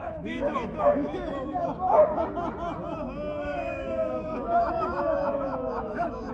Volkspark Humboldthain, Berlin, Germany - White haired men play russian boule
Russian boule is a rougher version of the French game, with more contestants, longer distances to throw and more jumping while doing so. Big dogs play in the background